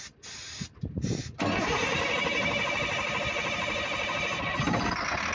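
Aerosol starting fluid hissing in a few short bursts into the air intake of a Caterpillar 950H wheel loader. Just under one and a half seconds in, the loader's diesel engine catches and keeps running steadily. The engine is hard-starting and is being started on sprayed starting fluid.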